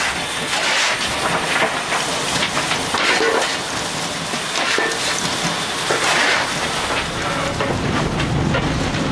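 Steam locomotive running, heard from the footplate: a loud rushing noise with irregular crackly bursts and clatter, and a deeper rumble building near the end.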